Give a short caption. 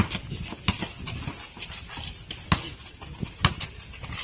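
Basketball being dribbled on a hard court.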